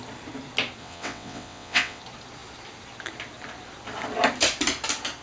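Small dogs sniffing at live Dungeness crabs: a few faint clicks, then a quick run of short sniffs about four and a half seconds in.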